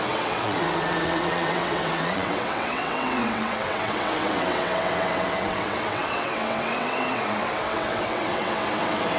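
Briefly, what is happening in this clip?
Bissell PowerLifter Swivel Pet upright vacuum cleaner running steadily as it is worked over a mattress. Its motor gives a constant high whine over a loud rush of air.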